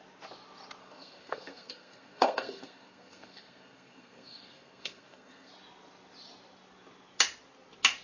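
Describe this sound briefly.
Light clicks and knocks of soaked chana dal being loaded into a steel mixer-grinder jar.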